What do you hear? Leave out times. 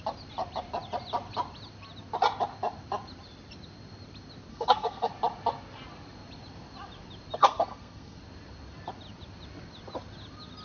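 A mother hen clucking in quick runs of several short clucks, broken by pauses, as she stands guard over her chicks with a cobra close by. Her chicks peep in high chirps.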